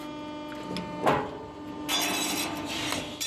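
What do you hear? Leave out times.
Hydraulic guillotine shearing machine (6 × 4000 mm, CNC controlled) running through a cutting stroke.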